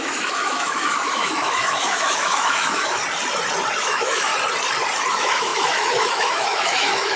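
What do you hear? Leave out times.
Fast shallow mountain river rushing over boulders, a steady even roar of whitewater.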